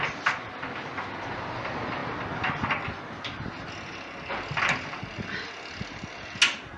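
Scattered plastic clicks and knocks as control knobs are pulled off a washing machine's panel and the casing is handled, the sharpest click about six and a half seconds in, over a steady background noise.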